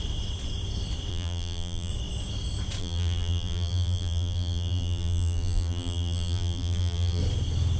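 Crickets and other night insects chirping in a steady, pulsing chorus, over a low steady hum.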